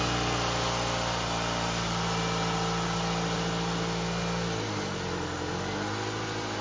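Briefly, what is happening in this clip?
Toyota AE86 Corolla GT-S's 1.6-litre twin-cam four-cylinder engine running steadily as the car pulls away.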